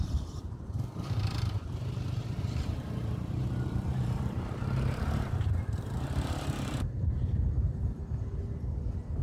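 A motor vehicle passing close by on the road, its tyre and engine noise swelling over a few seconds and dropping away about seven seconds in, over a steady low rumble.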